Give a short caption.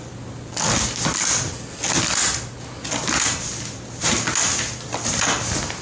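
Feather wand cat toy swished and dragged across a hardwood floor.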